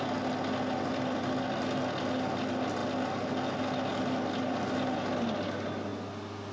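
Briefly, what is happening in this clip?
Metal lathe screwcutting a 20 TPI UNF thread, the machine and its gear train running steadily through two louder stretches of cutting.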